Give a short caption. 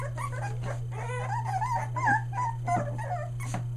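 Three-week-old Australian Shepherd puppies whimpering and squealing.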